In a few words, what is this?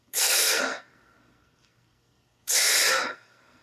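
breathing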